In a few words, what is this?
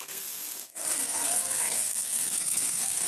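frying food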